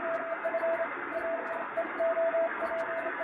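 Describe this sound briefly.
Hand-sent Morse code (CW) from a telegraph key: a single mid-pitched tone keyed into dots and dashes, spelling out an English plain-language radiotelegram, over a band of hiss with fading added to imitate shortwave radio reception.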